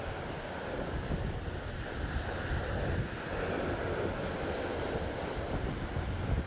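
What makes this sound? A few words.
ocean waves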